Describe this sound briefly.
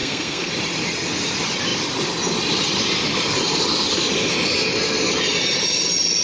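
Freight cars of a mixed freight train rolling past.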